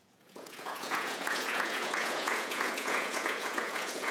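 Audience applauding, starting about half a second in after a brief hush and keeping up as many hands clapping.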